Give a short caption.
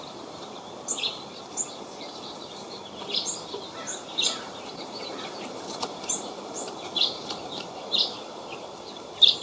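Small songbirds giving many short, high chirps and tweets around a bird feeder, scattered through the whole stretch, over a steady low rush of wind.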